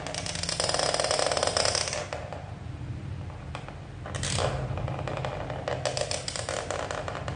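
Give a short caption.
Black marker pen tip scraping across paper in two long drawn strokes.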